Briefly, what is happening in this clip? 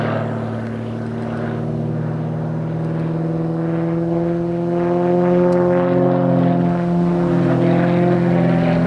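Extra 300L aerobatic plane's six-cylinder Lycoming engine and propeller running through aerobatic manoeuvres.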